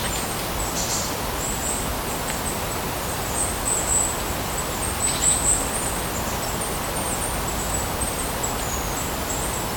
Dzierżążno, Polska - Autumn in the woods
Early autumn in the woods near the place where my family lives. Recorded during an sunday stroll. Recorded with Zoom H2n.
Dzierżążno, Poland, 12 October 2014